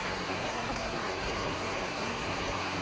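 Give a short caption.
Steady, even hiss-like outdoor background noise with no distinct sounds in it.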